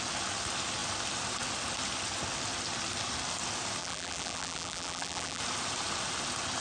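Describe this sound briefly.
Chicken pieces with carrots and onions sizzling steadily in a stainless steel pot, with scattered small pops, as the water cooked out of the chicken evaporates.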